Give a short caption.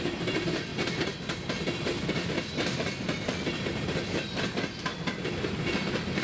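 An empty coal train's cars rolling past: a steady rumble of steel wheels on rail with a rapid, continuous clickety-clack of wheels over the rail joints.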